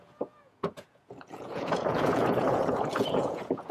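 Electric golf cart rolling forward over wood-chip mulch: a couple of clicks near the start, then from about a second and a half in a loud, grainy crunching rush of the tyres on the chips for about two seconds.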